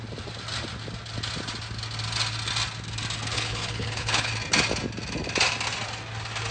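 Seaside ambience: a steady low engine hum, as of a ship, under repeated short rushes of breaking waves, the strongest a little past the middle and near the end.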